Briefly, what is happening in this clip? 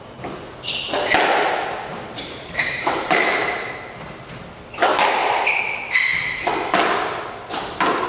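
Squash rally.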